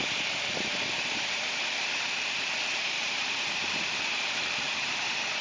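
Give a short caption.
Mini tractor's engine running steadily while driving a tractor-mounted spray pump, with the continuous hiss of the boom nozzles spraying.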